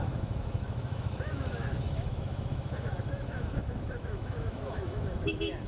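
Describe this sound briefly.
Motorcycle engines running steadily with a fluttering low drone, with voices shouting over them.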